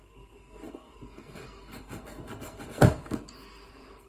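Scissor blade scraping and picking at the tape seal of a cardboard box, the blade too blunt to cut through easily. One sharp knock comes about three seconds in.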